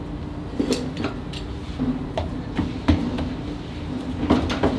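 Scattered light knocks and clinks of croissant dough being folded and handled on a dough sheeter's conveyor, over a low steady hum.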